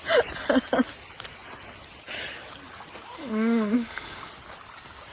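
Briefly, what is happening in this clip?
Short vocal sounds over a steady background hiss.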